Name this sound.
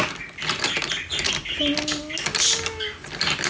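pencil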